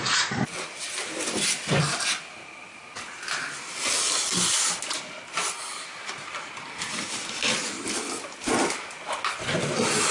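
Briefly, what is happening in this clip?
Cardboard box and packing being handled during an unboxing: irregular rustling and scraping of cardboard flaps, plastic sheets and a plastic-sleeved manual, with a few light knocks.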